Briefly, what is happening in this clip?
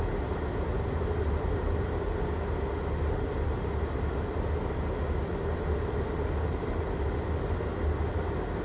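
Car heater blower fan running steadily inside the cabin: a constant rush of air through the dashboard vents over a low hum.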